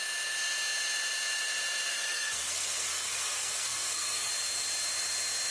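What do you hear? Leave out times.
Small belt grinder running steadily as a steel axe head is pressed against the moving belt and ground, throwing sparks.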